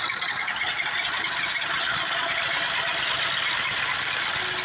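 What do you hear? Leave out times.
Old diesel tractor engine running under load with a fast, rough clatter as it tows a trailer.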